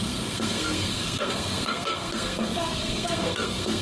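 Chopped beef for tantuni sizzling in a large shallow metal pan while a metal spoon stirs it, with a few sharp clicks of the spoon against the pan in the second half.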